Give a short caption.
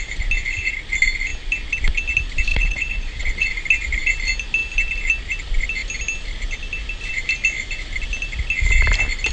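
Many short, high-pitched chirping trills from small creatures along the stream, repeating over and over, over a steady low rumble.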